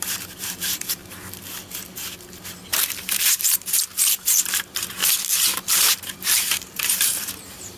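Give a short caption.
Foam egg carton crunching and crackling as Florsheim Essex leather dress boots stomp on it, in bursts of sharp cracks with the soles scraping on concrete.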